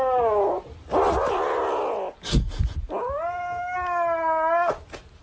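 Kitten yowling in long, drawn-out meows, about four calls, each lasting a second or more, one of them rougher and harsher, with a short knock in the middle. The kitten is protesting as a hand reaches for the plush toy it is clutching.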